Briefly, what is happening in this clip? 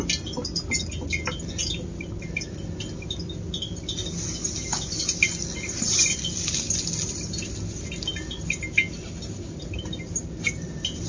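Filtered Jet-A fuel dripping and trickling from a Mr. Funnel filter funnel's outlet tube into a glass jar. The drips are faint and irregular, over a steady low hum. This is clean fuel passing the funnel's water-and-sediment filters.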